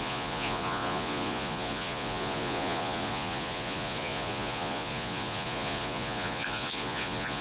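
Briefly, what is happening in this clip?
Raccoon eating apple pieces: scattered sharp clicks and crunches as it handles and chews the fruit, a few louder than the rest, over a steady high insect trill.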